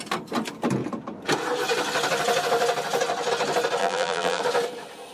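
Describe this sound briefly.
A 1971 Ford Thunderbird V8 is cranked on the starter and does not catch.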